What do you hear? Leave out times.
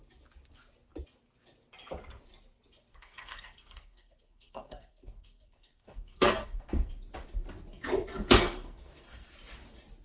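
Metal hand tools clinking and knocking against a bench vise and a metal camera housing as the housing's end nut is worked loose. Scattered light clicks.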